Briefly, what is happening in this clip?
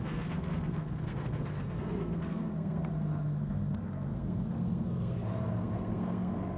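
Honda CBR250RR parallel-twin engine running under way, with wind rushing over the microphone. The wind dominates the first part, and later the engine note comes through more clearly, rising and falling as the revs change.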